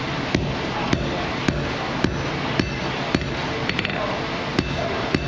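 Hand hammer striking red-hot steel bar stock on an anvil, a steady beat of just under two blows a second, with a few quick light taps about three and a half seconds in. This is a blacksmith drawing down the jaw of a pair of forged tongs.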